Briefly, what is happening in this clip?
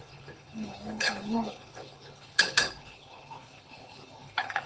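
Chopsticks stirring in a small metal pot on a gas stove, with scattered sharp clinks against the pot.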